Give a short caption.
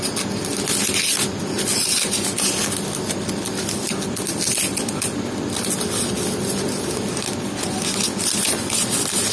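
Cutter knife cutting and scraping through a dried lontar (ental) palm-leaf strip: an irregular string of short, crisp snicks and scratches with some rustling of the leaf in the hands.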